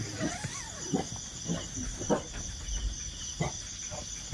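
Dog barking repeatedly, in short barks spaced irregularly about half a second to a second apart: alarm barking at an elephant approaching in the dark. A steady chorus of insects runs behind.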